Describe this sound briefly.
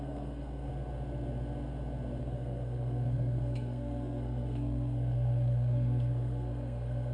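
Small clicks and clinks of hand tools and metal parts being handled at a motorcycle engine.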